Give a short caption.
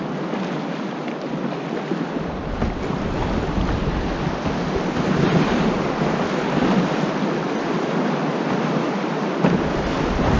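Whitewater rapids rushing and splashing around an open canoe's hull.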